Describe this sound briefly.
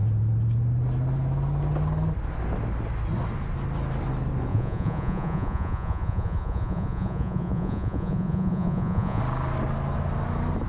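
Interior driving sound of an E39 BMW M5 wagon's V8 under way: the engine's low note rises in pitch several times as the car accelerates, dropping back in between, over steady road and tyre noise heard inside the cabin.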